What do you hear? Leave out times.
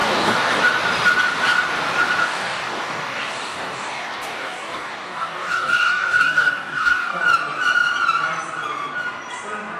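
EU07 electric locomotive passing close at low speed.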